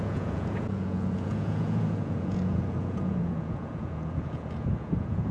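Pickup truck driving, its engine and road noise steady and low. Near the end a truck-mounted train horn suddenly blasts, a loud chord of several tones.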